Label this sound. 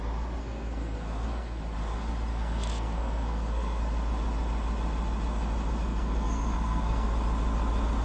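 train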